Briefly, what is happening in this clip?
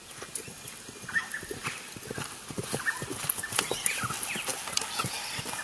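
Several wild birds chirping and calling, with a fast high trill now and then.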